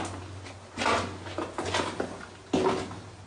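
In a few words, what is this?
footsteps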